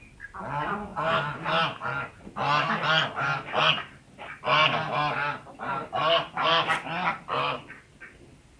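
A flock of domestic geese honking in loud, overlapping bursts, starting about half a second in and dying down near the end.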